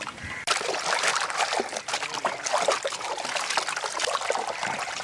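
Water splashing and sloshing in an aluminium basin as goat offal is washed by hand, with water trickling back off pieces lifted out of it. A brief lull comes about half a second in.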